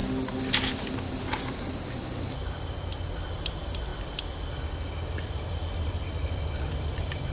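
Night insects calling in a steady, continuous high-pitched trill. About two and a half seconds in, the lower of two trills cuts off abruptly while the higher one carries on over a low rumble.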